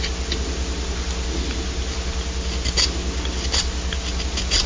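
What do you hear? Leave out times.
Knife blade scraping a cane clarinet reed in short, crisp strokes at irregular intervals, shaving the reed down by hand. A steady low hum runs underneath.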